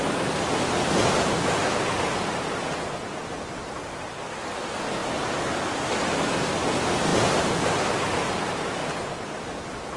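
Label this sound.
water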